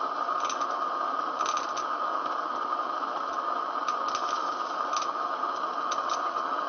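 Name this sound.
gas torch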